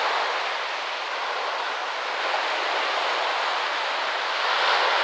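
Small waves lapping and washing onto a sandy beach: a steady rush of surf that swells near the end as a wave breaks.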